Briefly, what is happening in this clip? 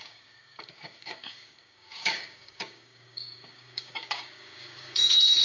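Metal clicks and knocks as the chuck of a bench drill is handled and tightened.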